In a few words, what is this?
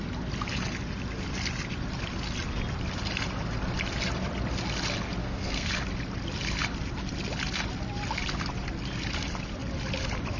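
water splashing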